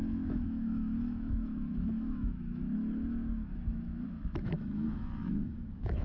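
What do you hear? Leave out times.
Can-Am XMR ATV engine running under varying throttle, its pitch rising and falling as it works through mud.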